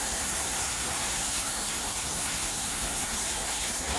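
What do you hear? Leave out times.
Single-cylinder diesel engine running steadily with a fast low chugging, driving a sawmill band saw as it cuts palm trunk into slabs.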